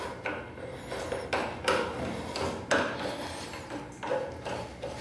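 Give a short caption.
Small plastic and metal parts of a pressure flush valve clicking and knocking as they are handled and fitted back together by hand. The knocks are irregular.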